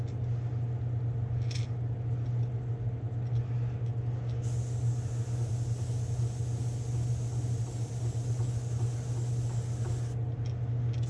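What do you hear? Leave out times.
A steady low motor hum, with the hiss of an airbrush spraying paint in light on-and-off passes over it.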